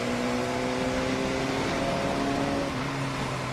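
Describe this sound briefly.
BMW S1000RR's inline-four engine pulling hard through the gears.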